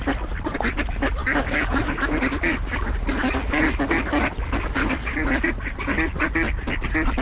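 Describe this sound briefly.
Ducks quacking over and over.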